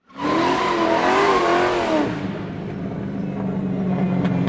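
Car engine starting loud with a wavering, revving pitch, then settling about two seconds in into a steady low drone.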